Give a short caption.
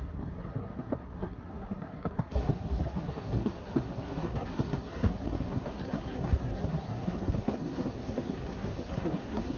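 Steam-hauled train behind No. 24 Calbourne, an LSWR O2 class tank engine, heard from the train itself: a loud, steady running noise of the train on the rails.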